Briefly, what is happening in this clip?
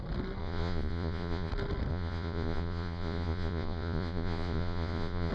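Sea-Doo RXT personal watercraft running flat out with its supercharged three-cylinder four-stroke at high, steady revs, its pitch dipping briefly now and then. Water spray and wind rush mix with the engine.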